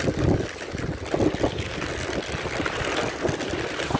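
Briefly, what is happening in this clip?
Mountainboard's pneumatic wheels rolling over a sandy, gravelly dirt trail: a continuous rough crunching rumble with a few louder knocks from bumps.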